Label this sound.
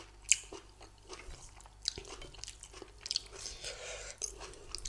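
chewing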